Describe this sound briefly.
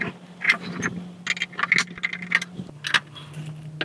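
Screws being backed out and the sheet-metal chassis and rack-ear brackets of a rack-mount guitar preamp being handled: irregular metal clicks, clinks and short scrapes, over a faint steady hum.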